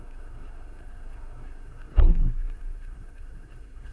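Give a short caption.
Car engine idling steadily, heard from inside the stopped car's cabin.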